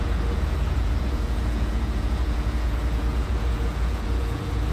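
Petrol station fuel pump running as petrol is dispensed into a car's tank: a steady hum over a low rumble.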